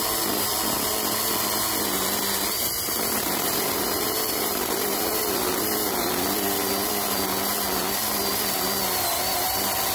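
JPOWTECH 21-volt cordless mini chainsaw running, its electric motor and chain making a steady whine that wavers up and down in pitch as it cuts through brush.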